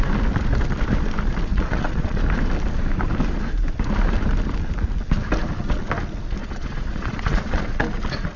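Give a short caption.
Mountain bike riding fast down a dirt trail, heard from a camera on the bike or rider: steady wind rumble on the microphone over tyres rolling on dirt, with frequent clicks and rattles from the bike over bumps.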